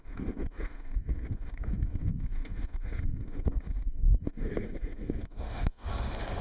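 Hot tub water churning and splashing, heard through a waterproof camera's microphone held at and below the surface, muffled and rumbling, with frequent bumps and knocks from the camera being moved in the water.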